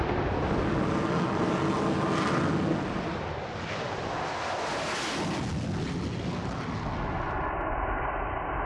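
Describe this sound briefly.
Jet engine noise of an X-47B unmanned aircraft during a carrier catapult launch.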